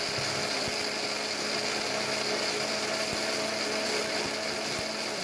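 Electric blender running steadily, churning peeled pomegranate seeds into juice; the motor winds down and stops near the end.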